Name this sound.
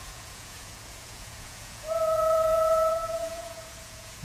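steam locomotive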